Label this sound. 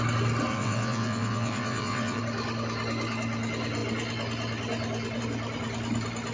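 engine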